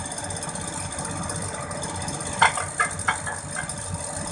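Turbo broiler running with a steady whir as it preheats, with about four short sharp clicks a little past halfway.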